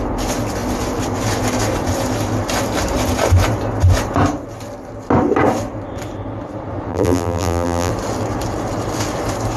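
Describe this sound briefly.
A spoon scraping and tapping in a bowl of mashed potato. After a brief silent cut, scattered knocks, taps and rubbing as dough is pressed and rolled flat on a plastic-wrapped kitchen counter.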